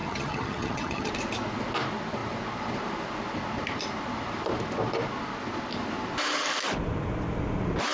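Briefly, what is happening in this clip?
A few sharp metal clinks.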